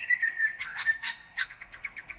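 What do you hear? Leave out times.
A bird calling loudly.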